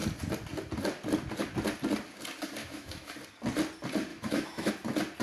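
Batter-fried vegetables being shaken hard in a lidded clear plastic container with seasoning powder, rattling and knocking fast against the plastic walls. The shaking eases briefly about three seconds in, then starts again.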